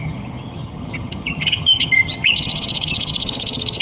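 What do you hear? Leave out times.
Songbird singing.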